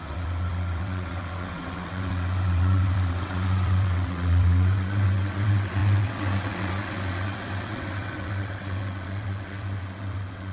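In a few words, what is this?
diesel train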